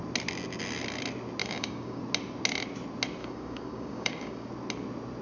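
Silicone dispenser at work over a drinking straw: about ten sharp, irregularly spaced clicks and taps as the cartridge is squeezed and its tip is tapped along the sides of the straw.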